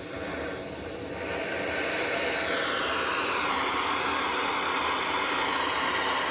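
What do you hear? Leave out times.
Handheld gas brazing torch.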